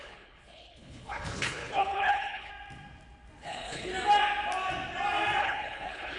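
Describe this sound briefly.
Basketball bouncing and thudding on a gym floor in a large, echoing hall during a youth game, under near-constant shouting voices.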